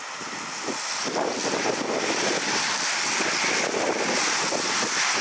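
A bunch of road-racing bicycles passing close by on a wet road: a hiss of tyres on wet tarmac that builds as the riders come past and eases near the end, with wind buffeting the microphone.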